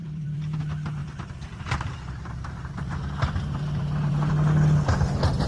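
Ford F250 pickup's engine running steadily as the truck drives toward the camera, growing louder as it nears. Its V-plow blade pushing and throwing snow adds irregular crackling clicks that come thicker in the second half.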